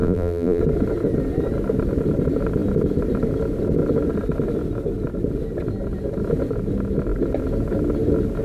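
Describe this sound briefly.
Off-road 4x4 driving slowly along an unsurfaced green lane, heard from inside the cab: a steady low engine and tyre rumble, with a few short knocks.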